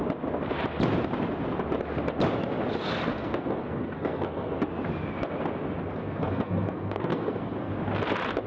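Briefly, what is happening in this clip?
Many fireworks and firecrackers going off at once, a dense, unbroken crackle of pops and bangs with scattered louder reports.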